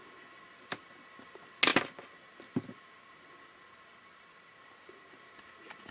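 Hand cable cutters snipping through coiled-steel bicycle brake cable housing: one sharp snap about one and a half seconds in, after a small click, then a lighter knock.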